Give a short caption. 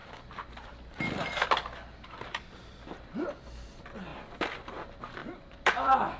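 Short, indistinct vocal sounds from raw fight-scene footage being played back, with scattered sharp knocks and clicks.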